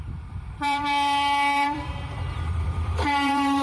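Horn of a WDP-4D diesel locomotive sounding two blasts of about a second each, the second dropping in pitch as the locomotive passes. The diesel engine's low rumble grows louder underneath as the train approaches.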